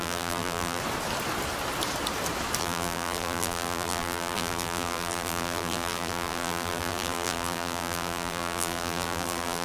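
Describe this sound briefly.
Steady rain: an even hiss with scattered sharp ticks of single drops.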